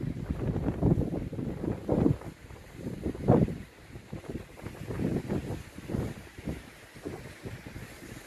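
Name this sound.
wind noise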